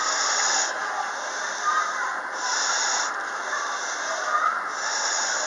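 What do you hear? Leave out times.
Handling noise of a kydex-lined leather knife sheath being turned over in the hands.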